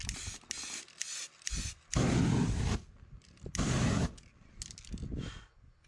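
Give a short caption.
Aerosol spray paint hissing in short bursts.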